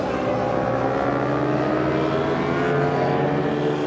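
Kawasaki ZX-10R endurance racing motorcycle's inline-four engine running at low, steady revs as the bike rolls slowly, its pitch drifting only gently.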